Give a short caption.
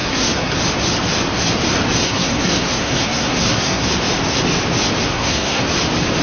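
Prismacolor coloured pencil stroking lightly over paper: a quick, even run of soft scratching strokes.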